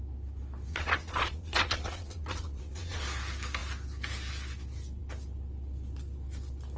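Handmade junk journal pages being handled and turned: a few short rustles about a second in, a longer rustle around three seconds in, and more near the end, over a steady low hum.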